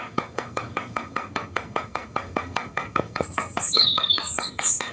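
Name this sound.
hammer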